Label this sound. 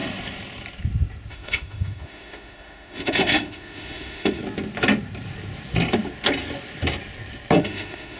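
tractor engine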